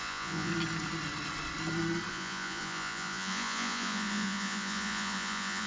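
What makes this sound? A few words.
power drill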